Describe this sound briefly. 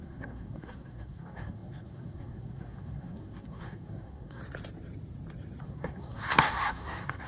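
Shoelaces being pulled and tied on mesh sneakers.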